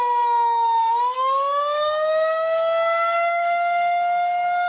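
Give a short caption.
Federal Signal 2001-130 rotating electromechanical siren sounding the attack signal, a wail.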